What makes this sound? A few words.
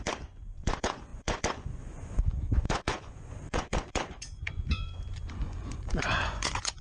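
pistol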